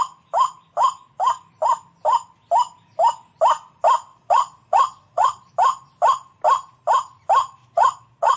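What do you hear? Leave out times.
White-breasted waterhen calling monotonously.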